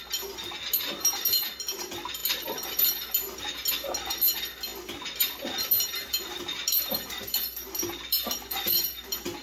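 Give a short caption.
Repeated lat pulldowns on a home-gym cable machine: the weight stack lifting and settling and the triangle bar's chain clinking, in irregular short clicks. Short pitched sounds are scattered among them.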